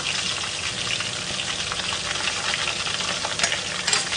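Battered fish fillet pieces deep frying in hot oil, a steady fine crackle and sizzle. A few light clicks come near the end.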